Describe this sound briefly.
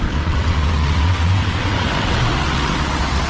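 Road traffic on a city street: motor vehicles running by.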